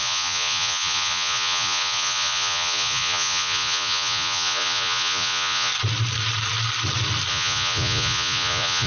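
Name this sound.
frying vegetables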